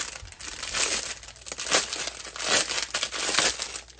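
Clear plastic packaging bag stuffed with small plastic bags of diamond-painting drills crinkling as hands handle it and work it open, in irregular crackles with several louder swells.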